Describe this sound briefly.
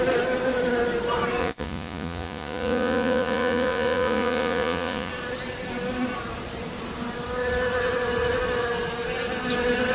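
Bees buzzing faintly, a low hum that swells and fades several times as they fly among the flowers.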